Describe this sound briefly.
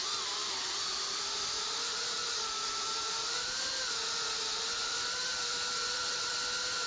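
FPV quadcopter's brushless motors and propellers whining in flight.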